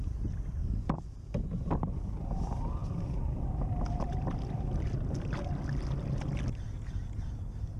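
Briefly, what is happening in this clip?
Wind rumbling on the microphone from a sit-on kayak at sea.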